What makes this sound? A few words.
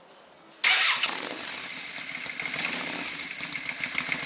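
motorcycle exhaust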